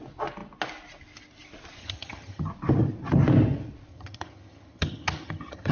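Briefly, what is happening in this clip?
Handling noise from a soldering and hot-air rework station being set up: irregular thunks and knocks of its housing, cables rustling, and metal clicks as round multi-pin plugs are fitted to its front sockets.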